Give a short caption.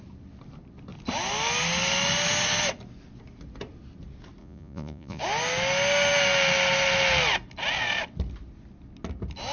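Electric drill-driver running in about five short bursts, each spinning up and winding down, as it drives the GFCI outlet's mounting screws into the electrical box. Small clicks and handling noise fall between the bursts.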